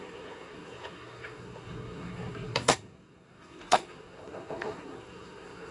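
Plastic clips of a monitor's back cover snapping loose as a flat metal pry tool is worked along the seam: sharp clicks, a quick double snap about three seconds in and a single snap a second later, over a steady faint hum.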